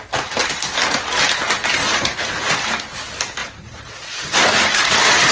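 Crumpled brown kraft packing paper rustling and crinkling as it is handled and pulled apart. It goes quiet for a moment a little past halfway, then crinkles louder near the end.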